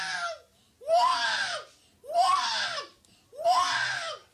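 Young child crying: four cries about a second apart, each rising and then falling in pitch, with short breaths between.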